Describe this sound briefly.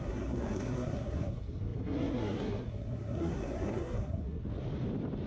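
Snowboard sliding and carving on groomed snow at speed, under heavy wind noise on the action camera's microphone.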